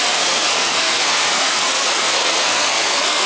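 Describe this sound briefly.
A large forest waterfall and its stream running high, a steady rushing of water that is unchanging throughout.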